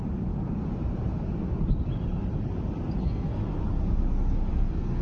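Hong Kong Peak Tram 6th-generation funicular car rolling past on its rails: a steady low rumble, with a few faint high chirps.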